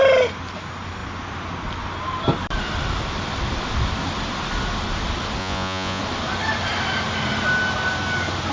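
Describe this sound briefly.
Flock of Hmong black-meat chickens clucking and calling.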